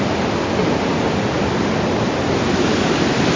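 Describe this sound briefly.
Swollen river in flood rushing through whitewater rapids: a steady, loud rush of churning water.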